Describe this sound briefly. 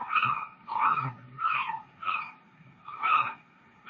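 A recorded gull calling.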